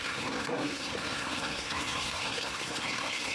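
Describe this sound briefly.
Water pouring and splashing steadily.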